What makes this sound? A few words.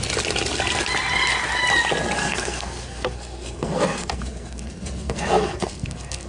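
rooster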